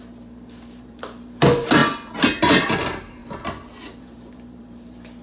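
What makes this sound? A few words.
cooking pot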